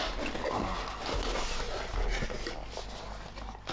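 A cardboard box being opened by hand: sharp scrapes and knocks as the lid is lifted and the flaps are folded back, with a few soft thuds about one and a half seconds in.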